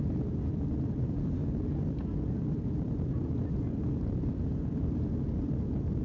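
Steady low rumble of engine and airflow noise inside the cabin of an Airbus A320-family jet airliner in flight.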